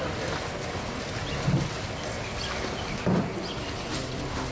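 Steady background noise of an open-air market, broken by two brief dull thumps, one near one and a half seconds in and one about three seconds in.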